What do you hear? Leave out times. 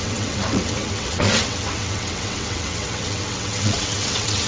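Chopped onions sizzling steadily in hot oil in a frying pan.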